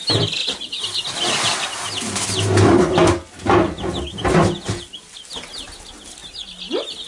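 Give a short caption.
A brood of Wyandotte bantam chicks peeping constantly, many rapid high cheeps overlapping.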